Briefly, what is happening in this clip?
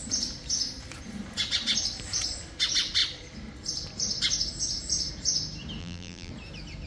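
Small songbirds chirping: short, high chirps coming one after another, over a low steady background rumble.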